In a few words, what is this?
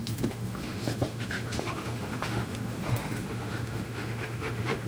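dog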